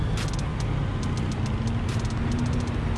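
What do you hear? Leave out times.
Yamaha MT-09's inline-three engine running in slow, stop-and-go traffic.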